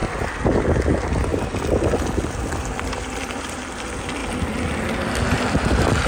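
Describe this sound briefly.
Wind rushing over the microphone and tyre noise on wet asphalt as an electric unicycle rides along.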